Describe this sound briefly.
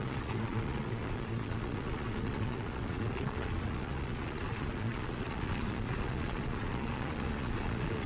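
A steady low engine hum that holds one faint pitch throughout.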